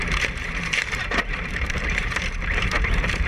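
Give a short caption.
On-board sound of an RC monster truck driving fast over grass and gravel: a steady rushing noise from the tyres and the ground, full of rattling clicks.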